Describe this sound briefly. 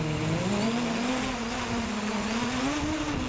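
MJX Bugs 3 quadcopter's brushless motors and propellers buzzing up close, heard from the camera mounted on the drone. The pitch keeps rising and falling as the throttle changes, over a steady hiss of air.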